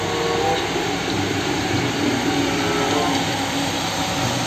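Steady engine and road noise of highway traffic, with a concrete mixer truck in the lane beside, and a few faint steady hums under an even rumble.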